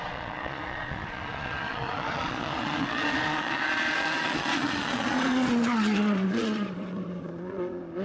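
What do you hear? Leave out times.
Volkswagen Polo rally cars racing past one after another, their engines revving hard and falling back with each gear change and lift.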